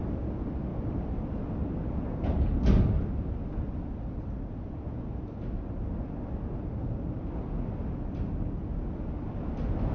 Outside, this is a terrible tempest, with horrible cold wind. This tempest is recorded inside a stable, wind try to destroy the rooftop. Weather was so bad that this inhabitant gave me hospitality in this barn. Strong memory...